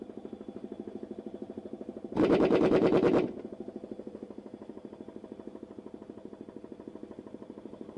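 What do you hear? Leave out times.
Piston air compressor running steadily with a fast pulse.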